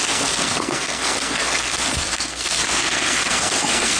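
Crumpled newspaper and packing paper rustling and crinkling as hands dig through a cardboard shipping box, with a louder rustle about two-thirds through.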